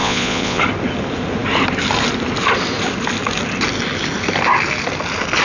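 A garden hose sprays steadily with a hiss while a dog bites at the water jet, making irregular short wet snaps and splashes.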